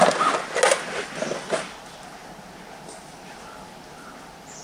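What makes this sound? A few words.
clicks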